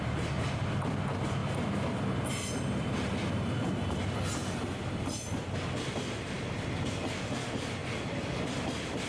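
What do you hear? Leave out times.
DF200 diesel-electric freight locomotive running past.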